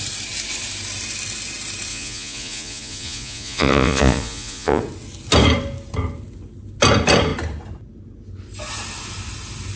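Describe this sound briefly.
Banana pancake batter sizzling in butter in a nonstick frying pan, with a steady hiss.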